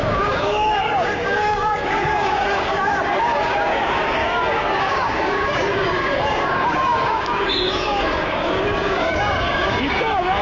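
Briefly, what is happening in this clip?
Spectators in a gymnasium talking and shouting over one another, a steady wash of many voices, with a few short high-pitched tones.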